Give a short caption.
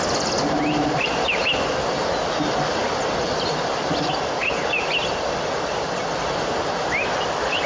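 Outdoor bush ambience.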